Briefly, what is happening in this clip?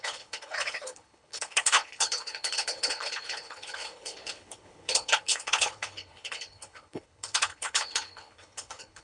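Hand assembly of flat-pack furniture: metal drawer runners and screws clinking, clicking and scraping against particleboard panels as a screwdriver drives screws, in irregular bursts.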